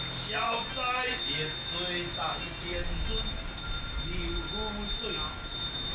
大稻埕霞海城隍廟, Taipei City - conduct a religious rite
conduct a religious rite, Traffic sound, In the temple
Datong District, Taipei City, Taiwan, 10 April 2017